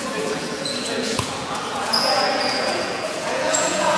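Futsal game in a large indoor hall: a futsal ball struck once with a sharp thud about one and a half seconds in, short high squeaks of shoes on the court floor, and players' voices in the background.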